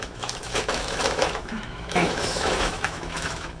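Plastic poly mailer bag crinkling and rustling as it is cut open with scissors and the plastic-wrapped shirt inside is pulled out.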